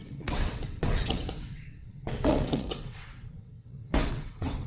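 Boxing gloves punching a heavy punching bag: a run of sharp thuds at uneven spacing, some landing in quick pairs.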